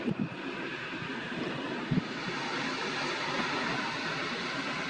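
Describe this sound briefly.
Steady shoreline background: small waves lapping and wind, a continuous even noise with no distinct bird calls.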